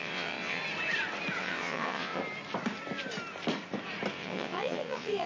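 Children's voices shouting and calling out while playing outdoors, with scattered sharp knocks among them.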